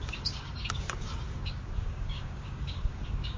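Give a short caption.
Small birds chirping on and off, short high calls scattered throughout, over a steady low rumble.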